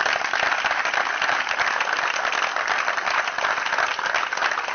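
An audience applauding: dense clapping from many hands, held at a steady level.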